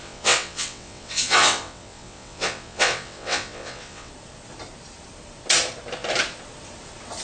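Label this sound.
dehydrator tray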